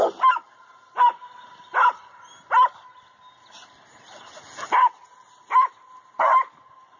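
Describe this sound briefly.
Dog barking at cattle across a fence.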